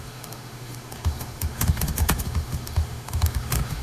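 Typing on a computer keyboard: an irregular run of key clicks starting about a second in.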